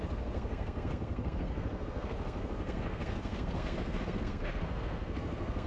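A 650 cc dual-sport motorcycle's engine running steadily on a rough, rocky trail descent, with a fast, even pulsing beat and a few faint knocks.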